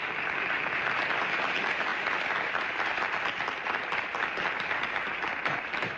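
A group of people applauding: dense, steady hand-clapping that starts all at once and keeps going.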